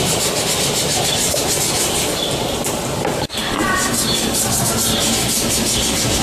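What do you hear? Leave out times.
Felt-tip marker scratching on a paper colouring-book page in quick, repeated back-and-forth strokes, with a few light knocks.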